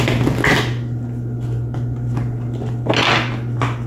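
Tarot cards being shuffled and handled: a short burst of card noise at the start and another about three seconds in, with a click just after, over a steady low hum.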